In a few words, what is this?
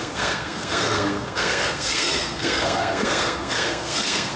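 breathing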